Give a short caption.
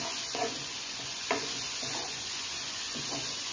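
Onion, tomato and spice masala sizzling in oil in a non-stick kadai as it is fried down.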